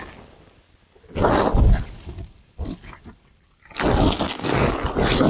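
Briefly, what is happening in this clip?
Rustling and scraping of a woven plastic sack of manure being handled in three loud bursts.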